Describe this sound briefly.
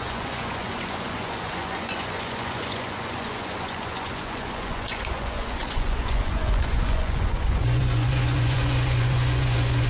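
Steady rain hiss.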